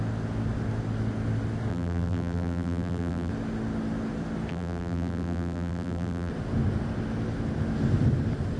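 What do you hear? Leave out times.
Heavy thunderstorm rain pouring steadily.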